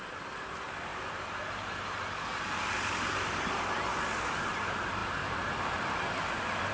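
Illuminated tram approaching along the street track, its running noise and a low hum growing steadily louder as it nears.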